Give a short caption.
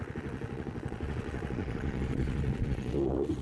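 Wind buffeting the microphone.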